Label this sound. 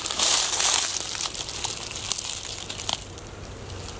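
footsteps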